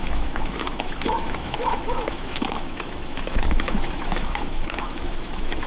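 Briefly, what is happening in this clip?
Wild boar feeding at close range: a busy patter of crunching, chewing and hooves shuffling on gravel, with short high grunts from the group now and then.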